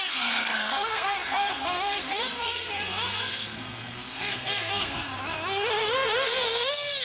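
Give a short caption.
Go-Tech .21 nitro engine of a 1/8-scale Losi RC buggy, revving up and down over and over with the throttle, its high whine rising and falling in pitch.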